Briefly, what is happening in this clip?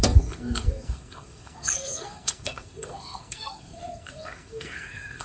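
Close eating sounds from people eating rice and fish curry by hand: lip smacks and mouth clicks.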